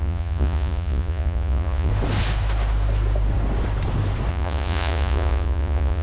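Boat engine running steadily at trolling speed with a low drone, under water rushing along the hull and wind on the microphone; the water noise swells twice, about two and a half and five seconds in.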